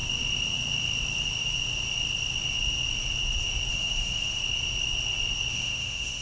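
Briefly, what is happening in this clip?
Night insects, crickets, trilling steadily in one high continuous chorus.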